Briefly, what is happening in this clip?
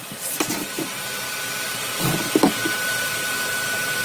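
Workshop handling noises: scattered knocks and clicks of tools and metal parts.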